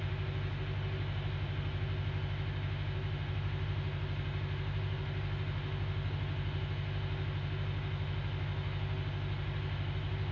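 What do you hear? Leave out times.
A steady, unchanging low mechanical hum with no distinct events.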